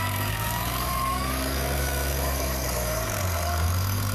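Jeep Wrangler JK engine running steadily at low revs as the off-road Jeep crawls over rough, muddy ground.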